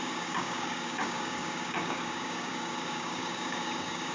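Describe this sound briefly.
SANY truck-mounted concrete boom pump's diesel engine running steadily to drive the pump.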